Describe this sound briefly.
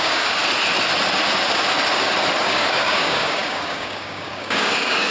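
Trix Express H0 model train running on the layout track: a steady whirr of its motor and metal wheels rolling on the rails, swelling louder as the train comes close.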